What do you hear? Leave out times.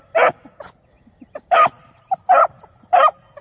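Beagle pups giving tongue on a rabbit's scent.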